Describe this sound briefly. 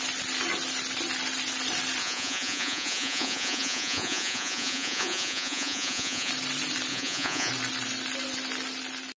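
Chopped okra frying in a steel kadhai and stirred with a steel ladle: a few sharp clinks of ladle on pan early on.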